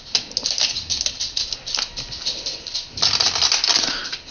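A quick run of light clicks and rattles from small hard items being handled and put away into a drawer, busiest about three seconds in.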